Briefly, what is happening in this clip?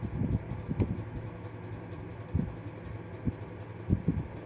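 Scissors and satin fabric being handled at a sewing machine: a few soft, irregular low thumps over a steady low hum.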